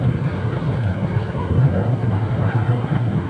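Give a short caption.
Steady low rumble of a moving road vehicle's engine and tyres while driving.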